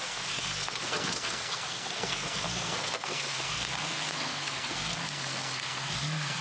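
Modified Nissan Patrol's engine revving up and down as the truck crawls over rocks, under a steady rushing hiss, with a few sharp knocks.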